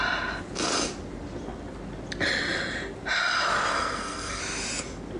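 A woman's breathing while she is crying: a short sniff about a second in, then two longer breaths, the second lasting nearly two seconds.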